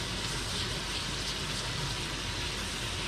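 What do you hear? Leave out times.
Chopped Swiss chard stems sizzling in a stainless steel skillet, stirred now and then with a spatula, over the steady hum of a range-hood vent fan.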